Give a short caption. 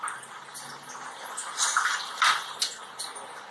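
A serving spoon scraping and knocking against a pan and plate while soft, moist cooked macaroni is scooped out and set down, a handful of short clicks and scrapes.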